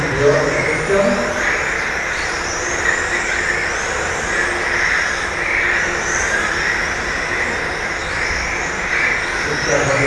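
Several 1:10 electric RC touring cars with 17.5-turn brushless motors racing: high, thin motor whines that rise and fall as the cars accelerate and brake, over a steady rushing hiss.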